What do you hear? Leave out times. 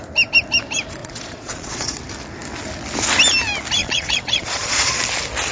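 Black kite calling.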